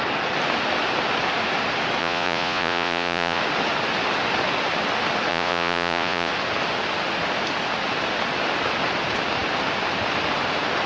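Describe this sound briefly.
Fairly heavy rain falling steadily, an even unbroken wash of noise with no let-up.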